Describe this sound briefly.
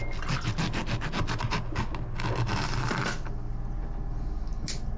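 Water poured from a bottle over ice cubes into a glass.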